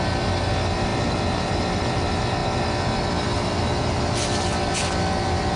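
Trane XB13 central air conditioner condenser unit running: a steady low hum with a few steady tones over an even rush of air from the fan. Two brief hissing swishes come about four and a half and five seconds in.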